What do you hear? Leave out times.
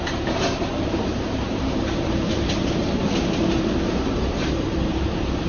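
Steady low drone of fast-food kitchen equipment, with scattered light clicks and knocks from handling things on the prep line.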